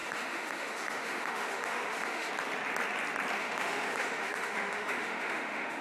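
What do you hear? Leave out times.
Audience applauding.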